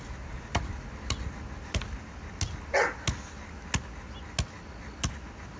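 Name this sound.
meat cleaver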